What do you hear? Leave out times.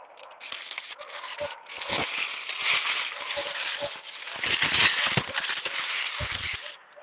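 Leaves and vines rustling and crackling as a hand pushes through dense sweet potato foliage.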